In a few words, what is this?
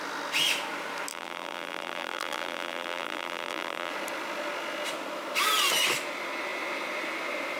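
servo motor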